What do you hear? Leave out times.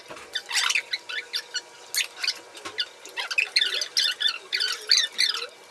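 Sped-up audio from a fast-forwarded stretch: voices and table noises turned into rapid, high-pitched squeaky chirping chatter.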